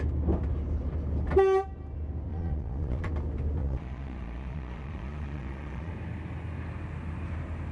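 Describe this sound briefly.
MBxd2 narrow-gauge diesel railcar running. Its engine drones low and steady.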